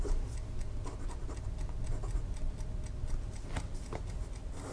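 Fine steel nib of a Jinhao x159 fountain pen writing on Clairefontaine 90 gsm paper: faint, irregular scratching and light ticks as the nib strokes and lifts, with one sharper tick a little past the middle.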